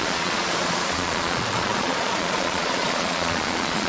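Steady rushing of a waterfall plunging into a rock pool, with stream water cascading over boulders.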